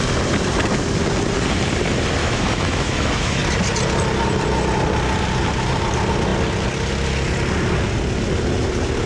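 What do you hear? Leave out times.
Onboard sound of a Sodi RT8 rental go-kart's single-cylinder four-stroke engine running hard, its pitch rising and falling with throttle through the corners, over a steady rushing noise.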